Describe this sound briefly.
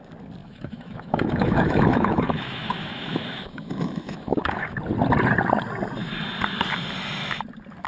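Scuba diver breathing through a regulator underwater.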